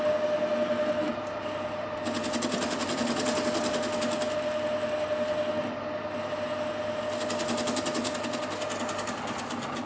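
Metal lathe turning cast iron, the insert tool taking a cut, with a steady whine from the lathe drive. A fast, even ticking comes and goes twice during the cut, and the sound falls away near the end as the cut stops.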